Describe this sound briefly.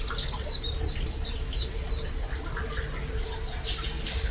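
Electric narrowboat's propeller churning water, a low steady rumble with a faint steady hum.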